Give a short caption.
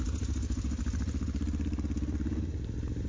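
Kawasaki KLE500's parallel-twin engine running steadily at low revs while the motorcycle rides along a trail.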